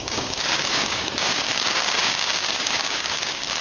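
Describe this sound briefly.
Weco Chico Chico ground firework burning: a steady hissing, crackling spray of sparks.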